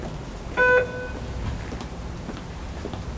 Periodic beeps from overhead speakers along the Edmonds train platform warn commuters of the impending arrival of the southbound Everett-Mukilteo-Edmonds-Seattle passenger train, called the "Sounder." People can be heard queuing up to board the four cars, headed to exciting jobs downtown. The train pulls in, loads, and continues on its way.